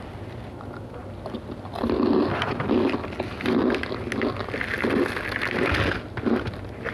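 Chewing of a crunchy black sesame and whole-grain cereal bar: crisp crunching bites in a steady chewing rhythm, a little over one a second, starting about two seconds in.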